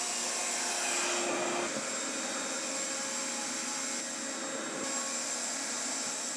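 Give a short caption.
Revair reverse hair dryer running at turned-down suction, drawing hair into its wand while blowing air through it.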